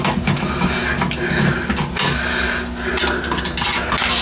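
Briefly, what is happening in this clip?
Hand screwdriver turning the mounting screws of a wall dimmer switch into its electrical box.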